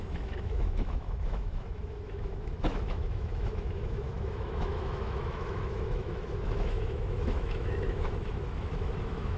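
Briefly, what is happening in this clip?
Bicycle in motion, heard from a handlebar-mounted camera: a steady low rumble of wind and tyres on tarmac with a constant hum, and occasional knocks as the bike goes over bumps.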